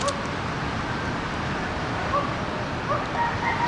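Chickens clucking in short calls, then a rooster crowing in one long held call near the end, over a steady hiss.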